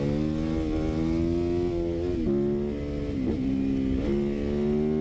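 Single-cylinder four-stroke engine of a Yamaha YZ450FX converted to a supermoto, running under way. Its note climbs and then drops sharply about four times as the throttle and revs change.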